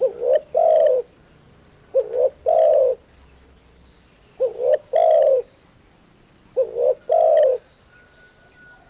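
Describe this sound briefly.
Spotted dove (tekukur) cooing.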